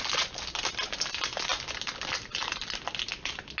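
Thin clear plastic wrapper on a stack of trading cards crinkling and crackling in a dense run of small crackles as fingers pinch and peel it open.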